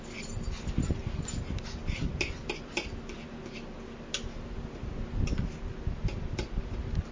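Metal forks clicking and scraping against a plastic bowl and a plastic takeout container while eating tuna salad, in irregular short clicks over a steady low hum.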